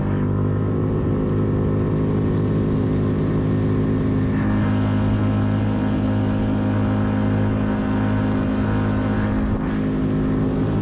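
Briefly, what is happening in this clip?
2023 Tohatsu 6 hp four-stroke outboard running steadily at high throttle with no bogging down, the sign that its cleaned carburetor and new fuel filter have cured the fault.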